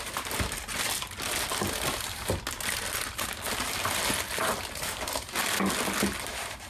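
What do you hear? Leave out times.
Polythene bags rustling and crinkling as bagged parts are handled and lifted out of packing.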